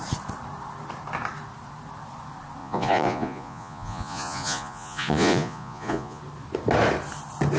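A few separate knocks and clatters of things being handled on a kitchen counter, the loudest about seven seconds in, over a faint low hum.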